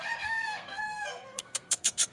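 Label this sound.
rooster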